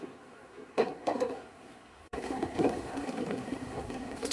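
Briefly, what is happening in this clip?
Shells of boiled eggs being cracked and peeled over a steel pot of water: scattered sharp clicks and crackles.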